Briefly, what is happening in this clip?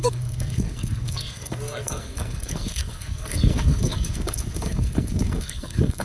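Irregular footsteps on a concrete footpath during a walk with a small dog on a leash, over a low rumble of wind or handling on the phone's microphone.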